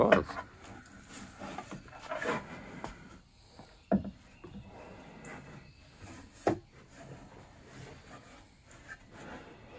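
Young black bear's paws and claws on a wooden porch deck and railing: soft scraping and shuffling, with a few sharp knocks on the boards about three and a half and six and a half seconds in.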